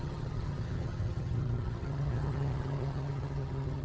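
Mercedes truck's diesel engine running steadily as the truck creeps along at low speed, heard from inside the cab as a deep, even drone.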